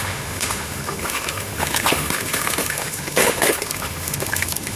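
Water trickling steadily, with a few sharp clicks and a short louder noise about three and a half seconds in.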